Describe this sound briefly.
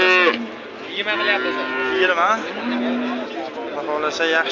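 Cattle mooing.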